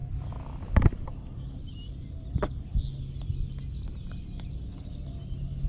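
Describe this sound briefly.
Steady low hum of a small motor.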